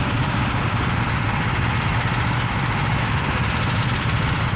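Small go-kart engines idling, a steady low hum under an even noise.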